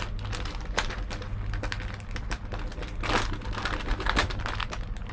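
Plastic packaging bag crinkling and rustling as it is handled, a run of small sharp crackles with a louder rustle about three seconds in.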